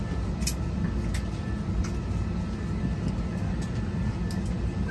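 Steady low cabin drone of a parked airliner, with a few faint clicks.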